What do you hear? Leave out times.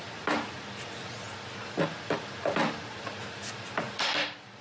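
Irregular series of sharp wooden knocks and clacks, about a dozen in all, from heavy railway-sleeper timber being handled and fitted into place.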